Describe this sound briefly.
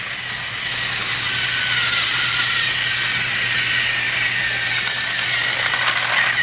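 Battery-powered Trackmaster toy train running on plastic track.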